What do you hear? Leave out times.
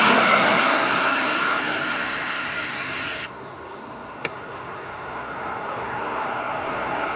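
Cars driving past one at a time at 25 mph. First a 1986 Porsche 911's air-cooled flat-six swells and fades, peaking at 70.7 dB at 30 feet. After a sudden cut, a 2002 VW Jetta's four-cylinder diesel passes, peaking at 66.8 dB.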